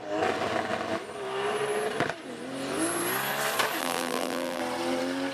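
Modified drag car's engine accelerating hard down the strip. Its pitch climbs, drops at a gear change about two seconds in, climbs again and drops at a second shift about three and a half seconds in, then pulls on.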